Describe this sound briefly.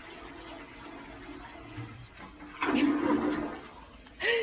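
A toilet flushing.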